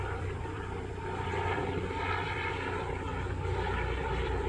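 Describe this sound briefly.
Bell 407GXi helicopter flying by: the steady low beat of its four-blade main rotor over the rush of its turboshaft engine.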